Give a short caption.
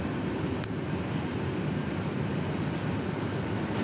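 Train hauled by the E 422.0 electric locomotive crossing a bridge: a steady rumble of wheels on rails that grows louder.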